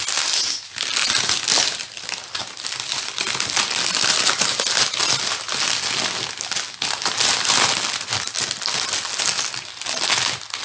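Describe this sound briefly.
Plastic packaging of a diamond painting kit crinkling and rustling as it is handled, with a few sharper crackles.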